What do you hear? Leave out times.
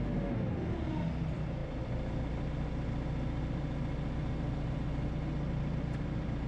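Large wheel loader's diesel engine running.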